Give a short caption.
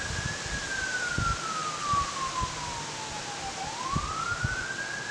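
A siren wailing: one tone climbs quickly.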